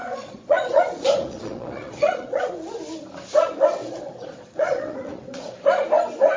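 Siberian husky barking in short, high yips, a dozen or so in all, often two in quick succession.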